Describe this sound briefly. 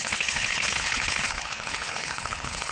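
Airsoft guns firing on full auto: a continuous rapid rattle.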